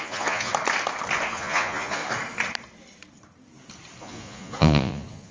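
An audience's applause dying away over about three seconds, then a single loud thud about four and a half seconds in.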